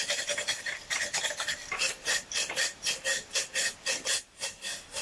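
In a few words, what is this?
paper slips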